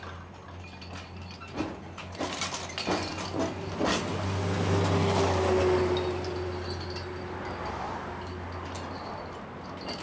多良村, Taimali Township - Road Construction
Road Construction, traffic sound, The weather is very hot
Zoom H2n MS +XY